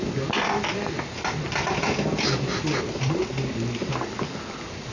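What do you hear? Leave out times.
Swivel office chair turning.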